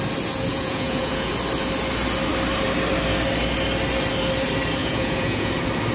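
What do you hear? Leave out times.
CRH high-speed electric train pulling into a station alongside the platform.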